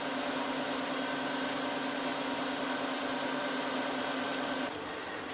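An Autopulit brush satin-finishing machine running: a steady motor whir with a low hum. About four and a half seconds in it drops to a slightly quieter, duller noise.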